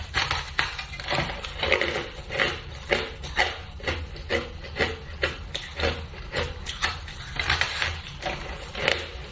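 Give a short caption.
Close-up crunching and chewing of a block of frozen powdery ice: dense, irregular crisp crunches one after another.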